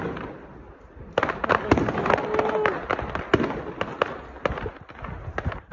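Aerial fireworks bursting: an irregular string of sharp bangs and crackles, coming thicker from about one and a half seconds in.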